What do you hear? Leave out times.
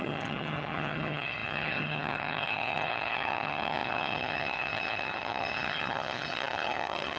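Avro Vulcan's four Rolls-Royce Olympus jet engines at display power as the bomber passes low overhead.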